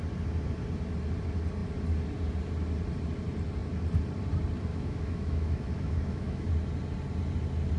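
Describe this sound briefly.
Cabin noise of a jet airliner taxiing after landing: a steady low rumble from the idling engines and the rolling aircraft, with a faint steady hum over it.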